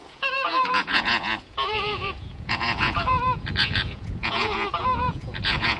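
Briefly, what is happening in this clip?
Flamingos calling: clusters of many short calls overlapping one another, broken by brief pauses.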